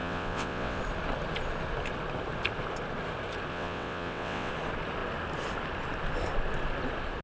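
Wood fire crackling in a portable camping fire pit: a steady hiss with scattered sharp pops, stopping abruptly about seven seconds in.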